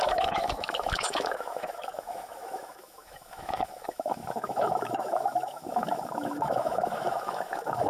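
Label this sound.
underwater bubbles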